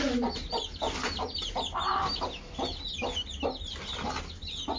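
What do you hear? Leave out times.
Chickens clucking amid dense high-pitched chirping, with scattered short knocks.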